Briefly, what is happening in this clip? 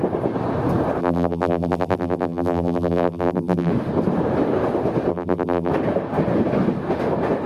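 Train running on the track, wheels rumbling and clacking over the rails in a steady din.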